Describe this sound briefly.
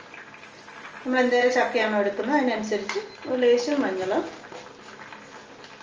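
Tender jackfruit pieces simmering in water in a pot, a low steady bubbling.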